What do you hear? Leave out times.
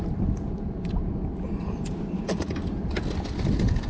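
Wind rumbling on the microphone, with a few sharp clicks and knocks scattered through it.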